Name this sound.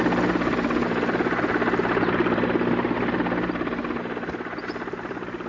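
helicopter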